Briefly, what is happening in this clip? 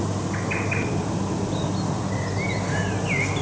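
Steady low rumble of a Boeing 777 freighter flying high overhead.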